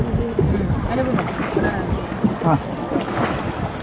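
Water and wind noise aboard a paddled wooden shikara on a lake, under quiet talk; a short spoken "haan" comes near the end.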